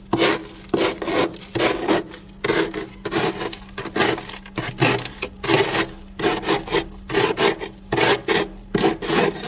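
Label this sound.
frost scraping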